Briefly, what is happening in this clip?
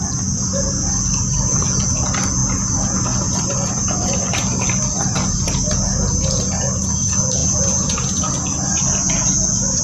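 An American pit bull terrier puppy chewing and crunching raw chicken on the bone from its bowl, a scatter of short cracks and clicks. Crickets trill steadily and high-pitched throughout.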